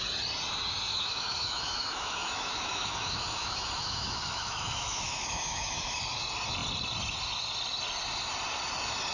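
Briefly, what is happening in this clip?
Brazing torch flame hissing steadily as it heats a copper pipe joint on an air-conditioner condenser coil.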